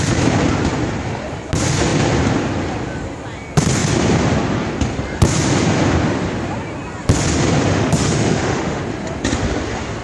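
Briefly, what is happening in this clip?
Aerial fireworks shells bursting overhead.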